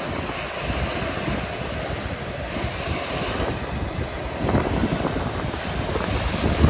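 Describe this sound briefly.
Small surf breaking and washing up a sandy beach, with wind buffeting the microphone in gusts.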